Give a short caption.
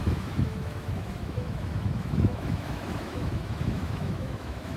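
Ocean surf breaking and washing in the shallows, a steady rushing that swells now and then, with wind buffeting the microphone in low gusts.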